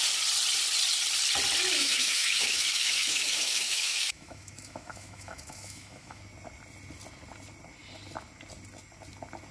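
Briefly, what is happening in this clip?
Fish balls frying in oil in a non-stick pan.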